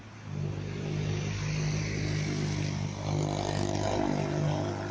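A-class tram approaching at low speed, with a steady low drive hum that comes in about half a second in and swells, with added higher running noise, about three seconds in.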